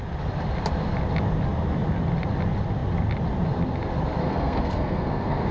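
Steady rush and low rumble of airflow and engines heard inside an Airbus A320 cockpit in descent, with a couple of faint clicks.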